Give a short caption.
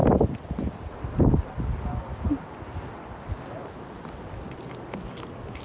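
Outdoor lakeshore ambience: wind gusts buffeting the microphone, a few goose-like honking bird calls, and light footsteps on boards.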